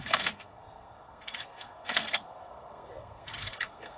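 Recoil pull-starter of a radio-control boat's small gas engine being yanked in several short rasping pulls, with no firing and no running between them: the engine will not start because its flywheel keyway has broken.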